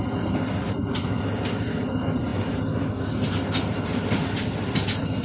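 PAZ 320435-04 bus running, heard from inside the passenger cabin: a steady low drone with scattered short clicks and rattles.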